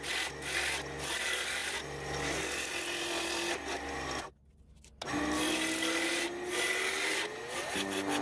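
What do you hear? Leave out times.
A gouge cutting a spinning cherry blank on a wood lathe, scraping and chattering as shavings fly off.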